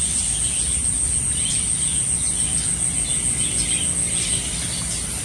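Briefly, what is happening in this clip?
Outdoor ambience: a steady, high-pitched insect drone with scattered bird chirps over a low rumble.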